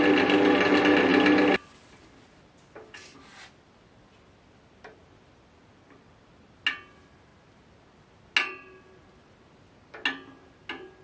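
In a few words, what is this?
wood lathe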